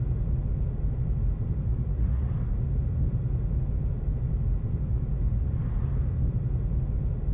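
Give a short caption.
Steady low rumble of a moving car's engine and tyres, heard from inside the cabin.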